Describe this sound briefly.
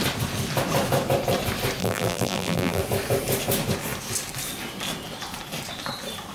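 Newborn puppies nursing at their mother.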